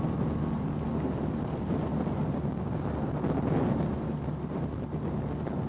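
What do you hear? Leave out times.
BMW R nineT's air/oil-cooled boxer twin running steadily at cruising speed, mixed with wind and rain noise on the helmet microphone.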